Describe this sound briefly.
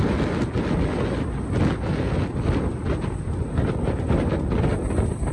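Wind buffeting the microphone: a loud, gusty low rumble that rises and falls without a break.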